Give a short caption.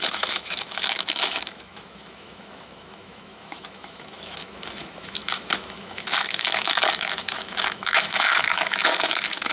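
Foil trading-card pack wrappers being torn open and crinkled by hand, in three bouts of crackling with short quieter pauses between.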